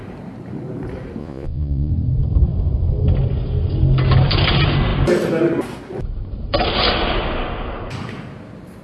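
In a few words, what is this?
voices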